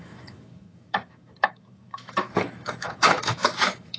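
The screw is taken out and the handguard is worked off a Daewoo K1A1 carbine by hand. There are two sharp clicks a little over a second apart, then a quicker run of clicks and knocks near the end as the handguard halves come free.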